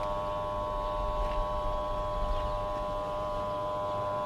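Steady hum made of several even, unchanging tones over a low rumble, heard inside a car driving on a snowy road as its dashcam records.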